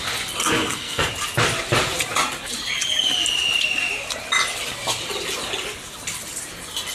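Two people eating peeled orange segments off plates with their mouths alone, no hands: scattered wet smacks, slurps and lip clicks of chewing and sucking up the segments, with light clinks against the plates.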